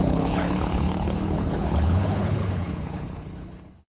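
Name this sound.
truck engine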